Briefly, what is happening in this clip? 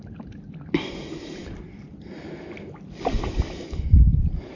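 Hooked fish splashing at the surface while being played on a fly rod, in short separate bursts.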